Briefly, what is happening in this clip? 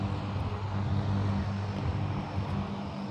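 A steady, low engine drone with a hum, over a noisy outdoor background.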